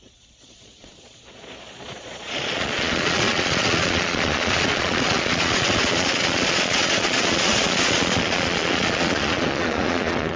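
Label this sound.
firework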